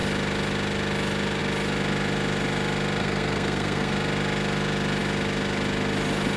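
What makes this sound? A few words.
aquarium pump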